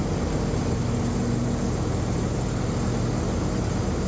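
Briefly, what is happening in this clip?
Tractor-driven multi-crop thresher threshing wheat: the thresher drum and fans run with a steady, loud whir over the Swaraj 855 FE tractor's diesel engine, which drives it through the PTO.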